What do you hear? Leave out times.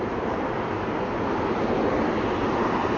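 Steady outdoor traffic noise with indistinct voices in the background.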